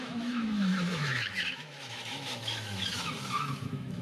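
Rally car on a tarmac stage: the engine note falls in pitch through the first second and a half as the car comes into a bend, with its tyres squealing on the asphalt. The engine note climbs again about two and a half seconds in.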